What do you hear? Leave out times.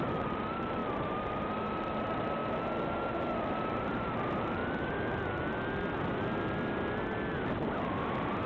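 Motors and propellers of a Swallow 130 FPV quadcopter buzzing in flight, the pitch wavering up and down with the throttle over a thick hiss. Heard through the goggles' DVR recording of the drone's audio feed.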